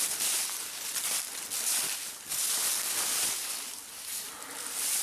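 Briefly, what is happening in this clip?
Footsteps crunching and shuffling through deep dry leaf litter in quick, uneven strides.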